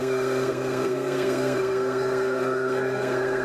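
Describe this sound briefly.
Skytrak telehandler engine running steadily as the machine lifts and carries a load, a constant drone with a higher whine wavering up and down above it.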